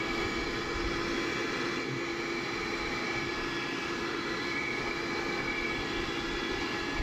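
Piranha PVC-4005 handheld 12-volt, 60 W car vacuum cleaner running steadily, a constant motor whine over the rush of sucked air.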